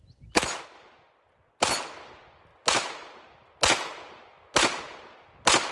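Six 9mm pistol shots from a short-barrelled CZ Scorpion, fired one at a time about a second apart, each trailing off; a seventh shot comes right at the end.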